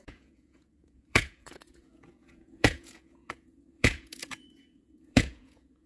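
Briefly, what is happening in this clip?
Chopping.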